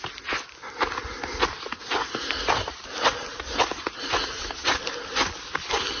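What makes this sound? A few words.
footsteps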